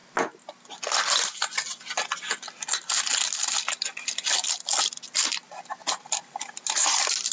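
Cardboard hobby box of hockey cards being torn open and its foil-wrapped packs handled: crackling rips and crinkles in bursts, with sharp clicks between.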